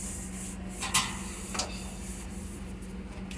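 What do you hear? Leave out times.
Hand trigger spray bottle squirted.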